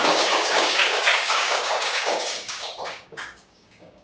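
A classroom of children clapping together, a loud round of applause that dies away after about three seconds.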